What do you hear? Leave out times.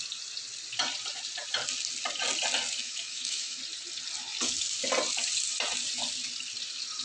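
Food frying in oil in pans on a stove: a steady sizzling hiss with scattered crackles and pops.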